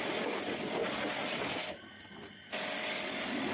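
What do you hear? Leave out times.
Pressure washer running, its water jet spraying against a car's bodywork and rear wheel with a steady machine hum under the spray.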